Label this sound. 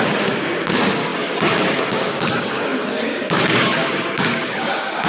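basketball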